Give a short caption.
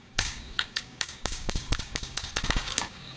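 Claw hammer driving nails into scrap wooden boards while a concrete-block mould is nailed together: several bursts of quick, sharp strikes with pauses between.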